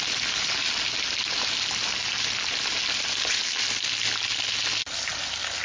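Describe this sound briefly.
A whole chicken sizzling as it deep-fries in hot oil in a wok, a steady hiss with scattered crackles.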